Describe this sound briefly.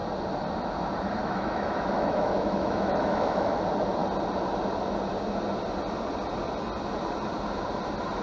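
Automatic car-wash cloth brushes rotating and scrubbing against the car body, heard from inside the cabin as a steady, muffled rushing noise over a low hum.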